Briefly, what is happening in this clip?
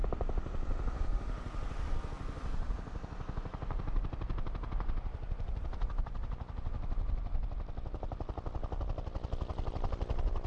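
Bell UH-1 Iroquois 'Huey' helicopter approaching to land: the fast, steady thumping of its two-bladed main rotor over the whine of its single turbine engine.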